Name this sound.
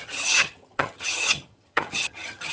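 hand plane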